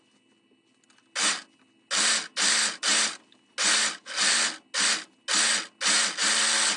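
Serger (overlock machine) stitching in about ten short spurts starting about a second in, stopping and starting as the edge of the curved cap is guided around, overlocking the satin lining to the outer fabric.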